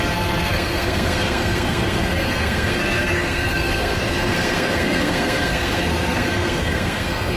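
Norfolk Southern double-stack intermodal freight train rolling past: a steady rumble of steel wheels on the rails, with thin high squealing tones over it.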